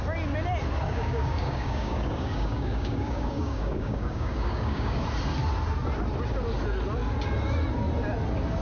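Superbowl fairground ride in motion, heard from one of its cars: a loud, steady low rumble from the ride, with riders' voices shouting over it.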